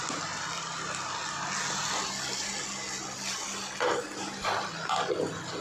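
Thick masala gravy with ghee frying in a non-stick pan, a steady low sizzle. In the last two seconds a wooden spatula stirs and scrapes through it, making several irregular scrapes and knocks.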